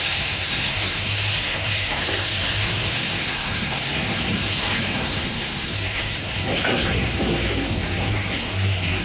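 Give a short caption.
Marinated lamb chops sizzling in a frying pan as the pieces are turned and lifted out, with a low hum underneath.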